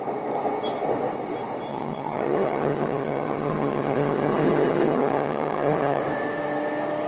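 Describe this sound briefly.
JR East E233 series electric train running, heard from inside a motor car: wheels on the rails and the hum and whine of the traction motors.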